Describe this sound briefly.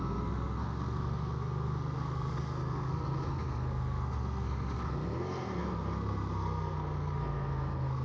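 Motorcycle engine running while riding, its pitch rising and falling with throttle changes, with several quick revs and sweeps.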